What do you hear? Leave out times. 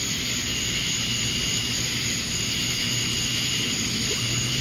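Night-time insect chorus.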